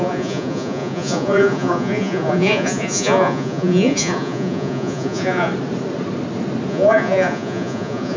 conspiracy ramblings from a fellow commuter on the train